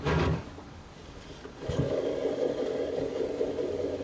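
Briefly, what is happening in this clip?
Old alternator from a 2001 Mazda B4000 (Ford Ranger).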